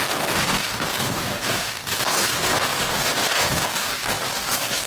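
Bubble wrap being pulled off a packaged candle box by hand: plastic crinkling and rustling unevenly, with louder crackles about two and a half seconds in and again near the end.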